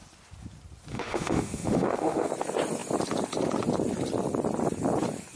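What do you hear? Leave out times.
Mountain bike rolling down rough dirt singletrack, its chain and frame rattling and the rear hub ratcheting while it coasts.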